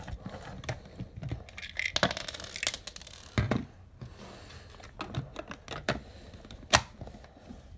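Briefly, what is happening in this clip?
LEGO bricks clicking and clattering as hands handle and take apart a LEGO puzzle box on a wooden floor.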